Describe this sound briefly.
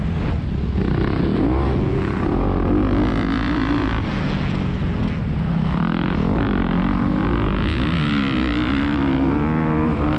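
Motocross dirt bike engine revving hard and falling off again and again as the bike is ridden around the track.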